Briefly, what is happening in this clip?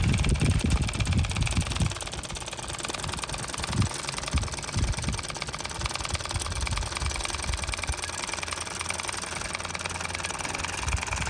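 Homemade two-cylinder solenoid engine running, its plungers clicking in a fast, even chatter as the flywheel spins.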